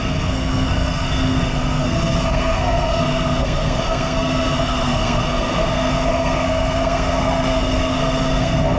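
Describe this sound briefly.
Personal watercraft engine running steadily at speed over open sea, a constant droning hum over the rush of wind and water.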